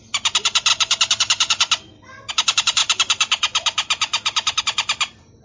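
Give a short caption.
Oriental dollarbird (tengkek buto) giving its harsh, rasping chatter.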